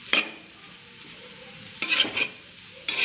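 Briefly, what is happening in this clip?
A spatula scraping and stirring rice and noodles in a metal wok, in repeated uneven strokes over the sizzle of frying.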